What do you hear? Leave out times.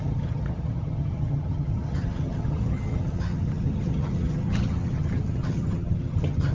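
Tyne and Wear Metrocar 4073 heard from inside the car as it runs, a steady low rumble with scattered clicks and rattles.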